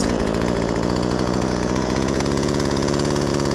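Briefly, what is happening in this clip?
Craftsman 36cc Poulan-built two-stroke chainsaw revving hard with no load.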